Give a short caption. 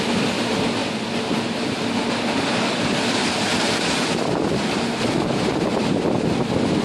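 Storm seas breaking against and washing over the stern deck of an emergency response and rescue vessel, with wind buffeting the microphone. The water and wind noise surges and eases over a steady low hum from the ship.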